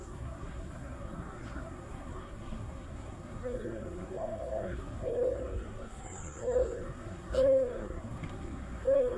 210325 Mourning Dove, calls, urban busy world, roof, 77mel 10am
Morning Dove coos, urban, Toronto. Roof mounted CS-10EM mics.